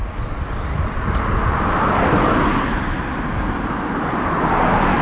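A car coming up from behind and passing on an asphalt road. Its tyre and engine noise swells to a peak about halfway, eases a little, then swells again as it goes by near the end.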